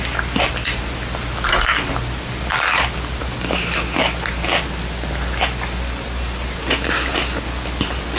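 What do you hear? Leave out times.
A raw jalapeño pepper being bitten and chewed: crisp crunches and wet mouth noises come in irregular, scattered bursts.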